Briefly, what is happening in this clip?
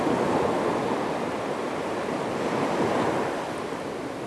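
Small sea waves breaking and washing up a sandy beach.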